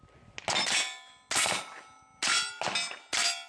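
Four rifle shots a little under a second apart, each with a steel target plate ringing as it is hit, the metallic ring dying away after each shot.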